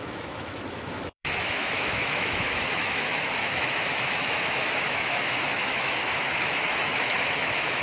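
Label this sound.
floodwater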